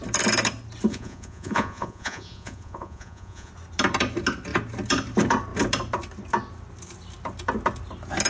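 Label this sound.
ratchet wrench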